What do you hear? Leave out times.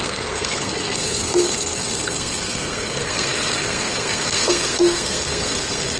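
Hot coconut oil sizzling in the wells of an unniyappam pan.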